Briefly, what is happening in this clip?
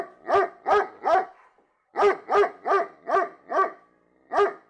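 Angry dog barking.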